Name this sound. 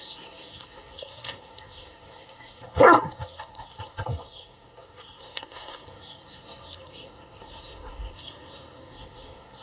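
dog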